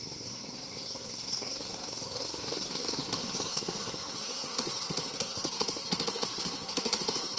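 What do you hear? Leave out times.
Homemade mini bike's small engine running in the distance.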